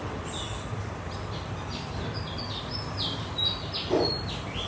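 Silicone spatula squeaking against a plastic tub as butter is scraped out: a run of short, high squeaks that jump in pitch, with a soft knock about four seconds in.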